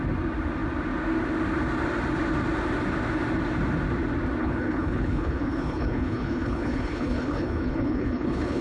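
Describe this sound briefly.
Seoul Subway Line 5 train running, heard from inside the passenger car as it pulls away from the station.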